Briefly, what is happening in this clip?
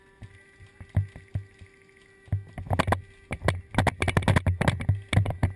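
Close knocks and clatter of gear and a body-worn camera on a player moving across pine-needle ground.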